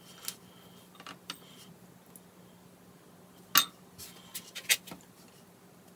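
Small hand tools clicking and tapping as they are handled and set down on a work board: a few scattered light clicks, the loudest a little past halfway, then a quick cluster of taps. A faint steady hum lies under it.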